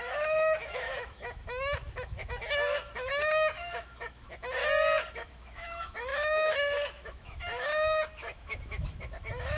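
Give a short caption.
Chickens calling.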